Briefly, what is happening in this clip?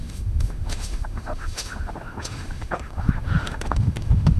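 Domestic ducks quacking on and off at the water's edge, over a steady low rumble of wind on the microphone.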